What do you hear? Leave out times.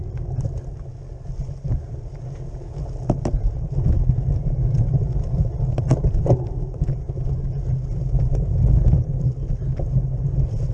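Wind buffeting and steady low rumble from a camera mounted on the handlebars of a cyclocross bike riding a bumpy dirt trail, with scattered knocks and rattles from the rough ground.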